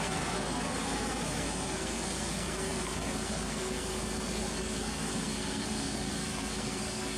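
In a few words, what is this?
car engine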